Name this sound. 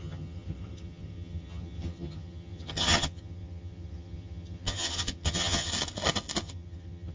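MIG welder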